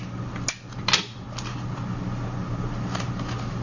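Clear sticky tape pulled off a desk dispenser and torn, heard as a few short rasps in the first second or so and one more about three seconds in, over a steady low hum.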